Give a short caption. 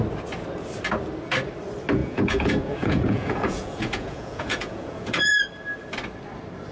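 Wooden fold-down saloon table being raised and set up by hand: a series of knocks and clatters of wooden panels and a metal table leg.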